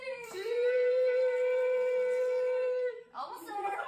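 A person singing one long, steady note, the held note of a sung scale exercise. The voice slides up into it in the first half second, holds it for about two and a half seconds, then breaks off into voices and laughter near the end.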